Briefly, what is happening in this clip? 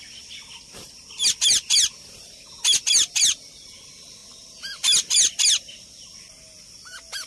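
Alexandrine parakeets screeching.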